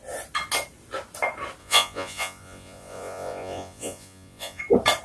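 A spoon clinking and scraping against a glass food container in a series of light taps, then a soft sipping as the container is tipped up to drink the last of its contents, with a few more clinks near the end.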